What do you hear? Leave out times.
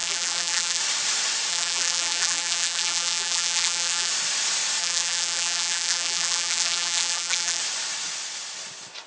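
Steam locomotive letting off steam.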